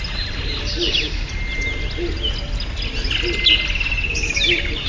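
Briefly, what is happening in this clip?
Many small birds chirping and calling continuously over a steady low rumble.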